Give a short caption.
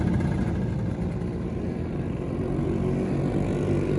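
Many Vespa scooter engines running and revving together in a crowd of riders moving off.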